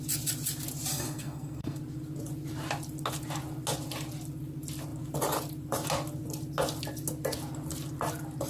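Wooden spatula stirring and scraping stir-fried zucchini and clams around a nonstick wok, giving irregular clicks and scrapes over a steady low hum.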